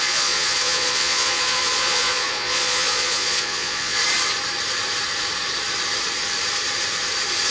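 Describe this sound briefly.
Large band saw running steadily as planks are fed through its blade and ripped; the noise grows louder in stretches while a board is being cut.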